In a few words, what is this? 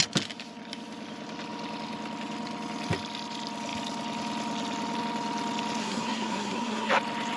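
outboard motor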